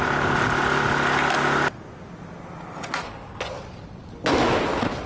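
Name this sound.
skateboard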